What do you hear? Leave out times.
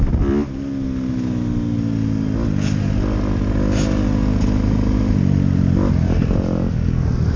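Dirt bike engine running under way, heard from the rider's seat, its pitch rising and falling with the throttle and gear changes.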